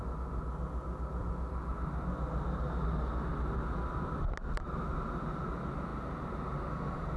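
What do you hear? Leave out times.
Steady low hum of a ship's machinery heard on deck, with a few faint steady tones.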